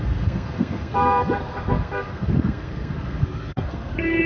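Vehicle horns sound twice, each toot held about a second, the first about a second in and the second near the end, over a steady low rumble of wind and traffic.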